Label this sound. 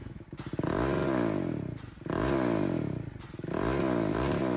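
motorcycle exhaust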